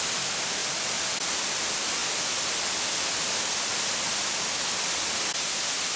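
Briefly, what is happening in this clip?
Loud, steady rushing of a large waterfall, the Arvalem (Harvalem) falls, plunging about 50 m into a pool.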